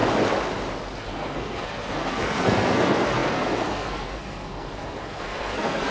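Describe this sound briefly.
Calm sea washing gently over a shore.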